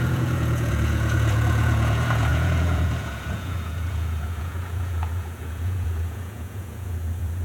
Sound effects > Vehicles
A mostly new Volvo car with a loud exhaust starting, pulling out, idling far away, and then pulling into a reverberant garage and shutting off. All i know is that the engine was severely overheated and has ran away before, so it will be getting swapped. Recorded from my mobile phone, with the Dolby On app.
automobile, car, drive, driving, engine, idle, ignition, motor, rev, revving, shutoff, start